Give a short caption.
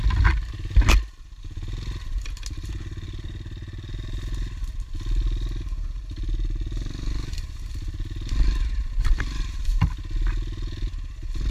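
Honda CRF110 pit bike's small single-cylinder four-stroke engine running as it is ridden over rough ground, with frequent knocks and rattles from the bike jolting over the trail.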